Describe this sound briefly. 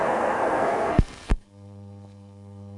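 Blank soundtrack of a silent newsreel.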